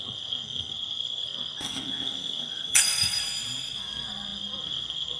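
Crickets chirping steadily, with a sudden bright ringing ding about three seconds in that fades over a second or two.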